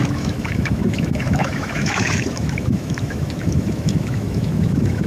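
Water lapping and sloshing against the hull of a small boat rocking on a choppy sea, with light knocks and a brief rush of water about one and a half seconds in.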